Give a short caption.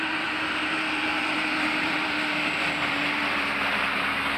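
Diesel dump truck engine running steadily and growing louder, a low hum that sinks slightly in pitch under a broad rushing engine noise.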